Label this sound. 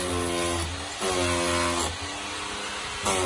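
rotary hammer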